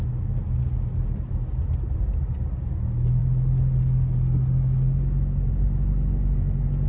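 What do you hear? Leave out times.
Car engine and road noise heard from inside the cabin while driving on a wet road.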